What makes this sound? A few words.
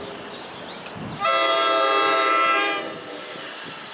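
train horn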